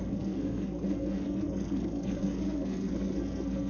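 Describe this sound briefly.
Mahindra diesel tractor running steadily under load, driving a PTO rotary brush hog that is cutting tall field grass: a constant loud engine and cutter drone.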